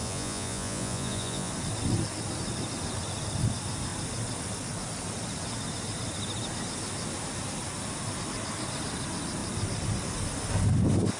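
Insects chirring steadily over a low hiss, with two soft low thuds and a louder low rumble swelling near the end.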